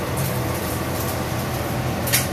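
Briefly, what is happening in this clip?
Steady mechanical hum of a running machine, such as a fan or motor.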